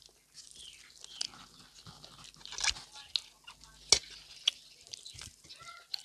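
Close-up eating sounds of pork belly and rice eaten by hand: wet chewing and mouth noises broken by short, sharp clicks and crunches, the loudest a little past four seconds in.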